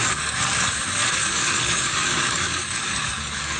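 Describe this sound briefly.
Cuisinart food processor running, its blade grinding pecans and pistachios into a coarse meal.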